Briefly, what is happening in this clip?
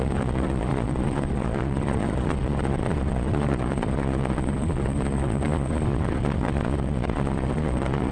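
Twin Mercury Racing 1350 V8 engines of an MTI 48-foot offshore catamaran running at speed: a loud, steady drone mixed with rushing water and wind on the microphone, with a faint steady high whine above it.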